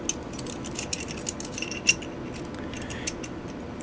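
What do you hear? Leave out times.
Steel parts of a Mosin-Nagant rifle bolt clicking and clinking against each other as they are handled and fitted together: irregular sharp metallic clicks.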